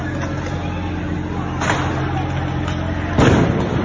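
Sudden loud bang of a police flash-bang (blast-ball) grenade going off about three and a half seconds in, echoing briefly, with a smaller crack about two seconds in. A steady low hum and crowd voices run underneath.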